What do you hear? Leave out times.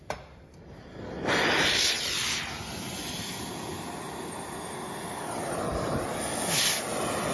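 Oxy-fuel gas torch flame hissing steadily while it heats a seized bearing race in a forklift axle to free it. A few small clicks come first.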